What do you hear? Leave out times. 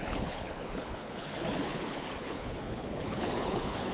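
Surf breaking and washing up the beach, rising and falling, with wind on the microphone.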